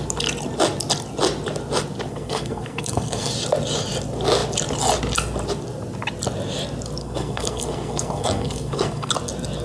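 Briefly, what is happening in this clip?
Close-up eating sounds: chewing and biting of rice and chicken curry eaten by hand, with many short sharp mouth clicks throughout, and fingers gathering rice on a metal plate.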